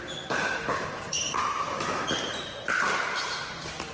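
Pickleball paddles striking a hollow plastic pickleball during rallies: a run of about half a dozen sharp, irregularly spaced pops, each with a short ringing tail.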